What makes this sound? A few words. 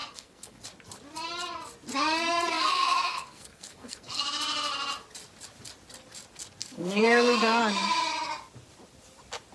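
lamb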